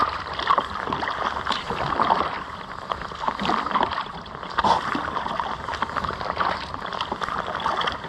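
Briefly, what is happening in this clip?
Water splashing and lapping against the hull of a kayak being paddled across open water.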